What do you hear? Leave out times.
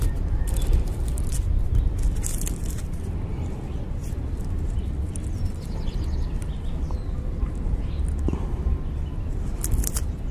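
Hands pulling Echeveria elegans offsets apart: scattered small crackles and rustles of the dry leaves, stems and roots being handled.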